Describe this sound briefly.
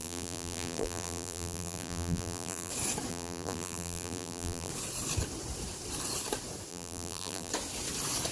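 Putty knife scraping and smoothing putty along a wooden door frame in repeated short strokes, over a low rumble of wind on the microphone.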